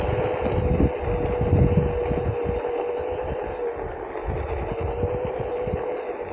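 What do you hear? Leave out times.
Onewheel GT electric hub motor whining at a steady pitch while riding, with wind buffeting the helmet-mounted microphone in gusts.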